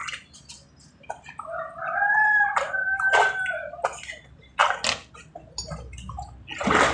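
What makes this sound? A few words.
water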